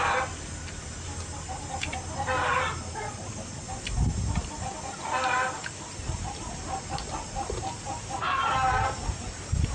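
Chickens clucking: four short calls, about one every three seconds, with a couple of low bumps in between.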